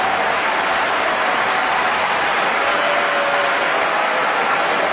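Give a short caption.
Opera-house audience applauding steadily throughout, with scattered cheering voices in the clapping.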